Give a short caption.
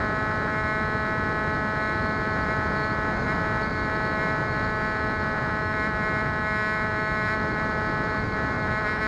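Steady high whine of a Bixler model glider's electric pusher motor and propeller in flight, over a rush of wind noise.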